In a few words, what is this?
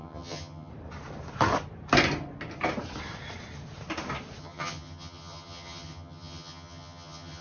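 turntable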